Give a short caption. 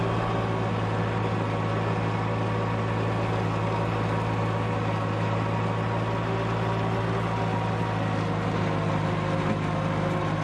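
Lawn mower engine running steadily.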